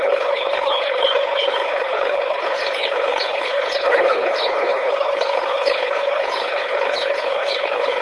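Small electric gear motor of a homemade toy tractor running steadily as it drives. Short high chirps come about twice a second from about two and a half seconds in.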